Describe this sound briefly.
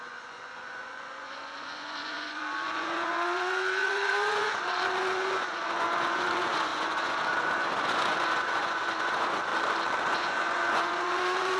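Onboard sport-motorcycle engine accelerating hard, its pitch climbing and stepping through upshifts.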